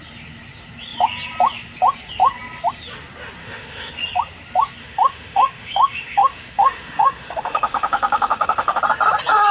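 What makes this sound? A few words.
waterhen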